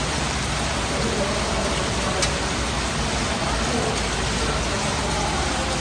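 Steady rushing background noise with faint voices under it, broken by a small click about two and a half seconds in and a sharper, louder clack near the end.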